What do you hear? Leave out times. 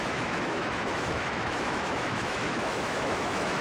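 Steady rush of wind over the microphone of a helmet-mounted camera on a motorcycle ridden at about 90 km/h, drowning out any engine note.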